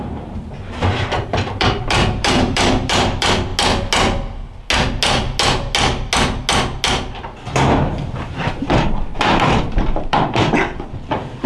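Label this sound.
hammer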